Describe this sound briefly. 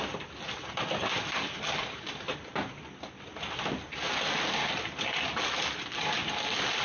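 Paper and card being handled: scattered light rustles and taps.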